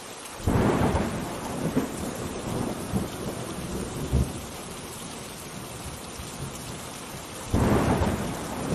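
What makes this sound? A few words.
thunderstorm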